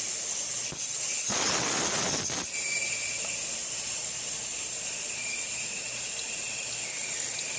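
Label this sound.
milling machine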